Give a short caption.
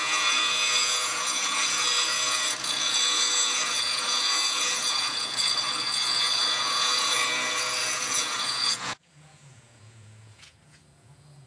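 Grinding wheel biting into a hardened leaf-spring steel spear blade.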